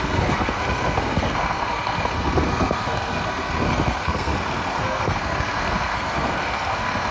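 Garbage compactor truck's diesel engine idling steadily, with wind buffeting the microphone.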